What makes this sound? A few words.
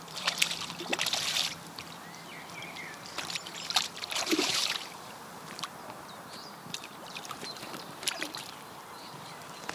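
fish splashing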